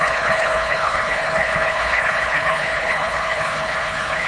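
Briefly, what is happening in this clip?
Sound-equipped model diesel locomotive running, its decoder playing a diesel engine sound through the loco's small speaker.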